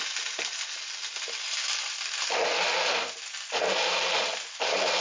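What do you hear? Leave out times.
Food frying in hot oil in a pan: a steady sizzle with scattered clicks and scrapes of a cooking utensil.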